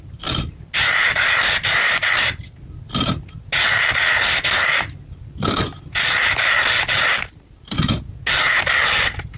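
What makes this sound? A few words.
spray can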